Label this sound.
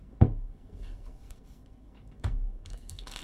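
card wrapper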